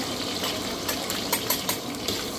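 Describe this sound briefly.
Duck offal and green beans stir-frying in a pan: a steady sizzle.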